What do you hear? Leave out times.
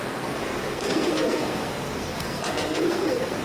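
Domestic pigeons cooing, a continuous run of short, low coos one after another.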